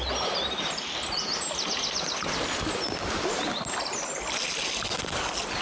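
River current flowing and lapping, a steady rush of water, with a few light clicks and knocks.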